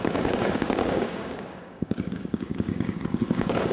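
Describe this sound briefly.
Brothers Open Fire II 42-shot fan barrage firing.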